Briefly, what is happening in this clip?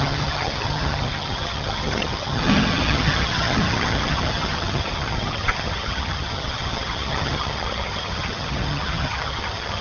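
Water running over rocks in a shallow stream channel, with gusts of wind buffeting the microphone several times.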